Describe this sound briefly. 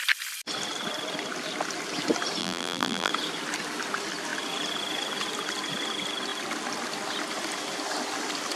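Muddy puddle water trickling and running along a trench dug through a dirt road, draining off toward a culvert.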